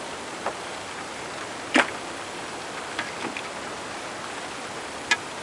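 A handful of light, irregular clicks and knocks from drink cans and a drinking glass being handled, the loudest about one and a half seconds in, over a faint steady hiss.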